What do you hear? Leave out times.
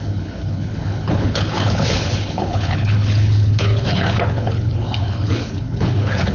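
Black plastic spatula stirring coconut-milk broth in an aluminium wok, with scattered clicks and scrapes against the pan. A steady low hum runs underneath.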